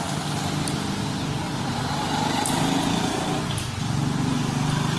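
A few faint snaps as pumpkin-flower stems are broken and peeled by hand, over a steady low motor rumble.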